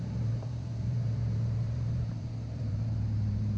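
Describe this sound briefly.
The 1985 Mustang's swapped-in 5.0 V8 running at a low idle, its pitch stepping up and down a few times as the car is eased up the ramps onto a flatbed trailer.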